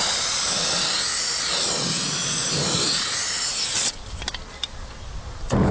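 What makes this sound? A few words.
aerosol spray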